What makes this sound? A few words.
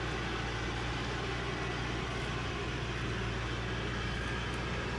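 truck engine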